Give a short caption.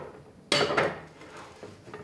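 Open-end wrench clinking on the nut and bolt of a snowblower auger-shaft bearing flange as it is tightened: irregular metal clicks and knocks in runs, with quieter pauses between them.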